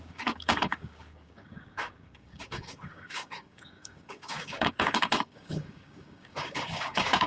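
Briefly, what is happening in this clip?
Clear acrylic stamp block being tapped on an ink pad and pressed onto cardstock: scattered clicks and taps in small clusters.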